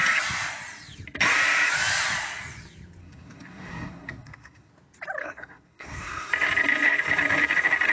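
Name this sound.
sander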